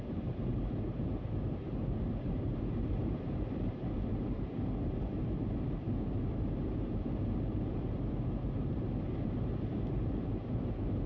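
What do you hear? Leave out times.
Steady low road noise inside a car's cabin while driving at expressway speed.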